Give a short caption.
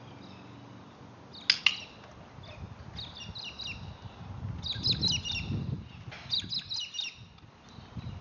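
Bird chirping in short, sharp high-pitched calls, about eight of them at irregular intervals.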